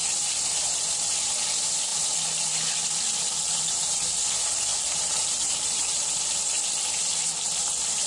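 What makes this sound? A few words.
deep frying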